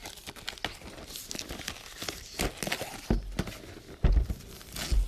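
Plastic wrapping and a paper leaflet handled while unpacking a box: crinkling and rustling, with a few sharp crackles and light knocks.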